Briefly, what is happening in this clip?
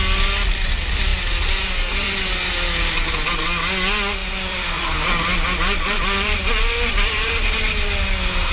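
TM KZ10B 125 cc two-stroke shifter kart engine at racing speed, its pitch repeatedly rising under acceleration and dropping under braking through the corners.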